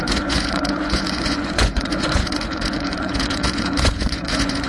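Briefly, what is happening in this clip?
Steady wind buffeting a bicycle-mounted camera's microphone, with road noise from riding along asphalt. A faint hum underneath slowly drops in pitch.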